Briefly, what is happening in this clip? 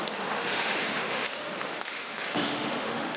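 Ice hockey skates swishing and scraping on the ice, with several sharp clacks of sticks and puck spread through it.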